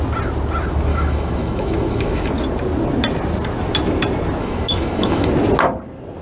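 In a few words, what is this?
metal parts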